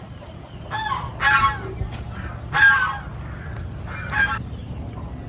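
Fowl calling: about five short, loud calls in a row, each under half a second long.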